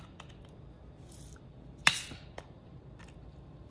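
Plastic cap of a brand-new spice container being worked at by hand: a few faint clicks, then one sharp click with a brief rasp about two seconds in. The top is stuck and hard to get off.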